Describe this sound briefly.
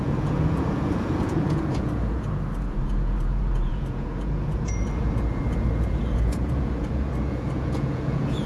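Kia vehicle's engine and road noise heard from inside the cabin while driving.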